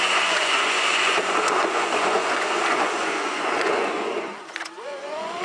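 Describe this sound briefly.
Car driving: steady engine whine and road hiss.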